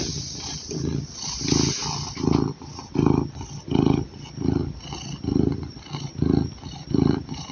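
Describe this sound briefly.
Domestic gray tabby cat purring steadily and softly.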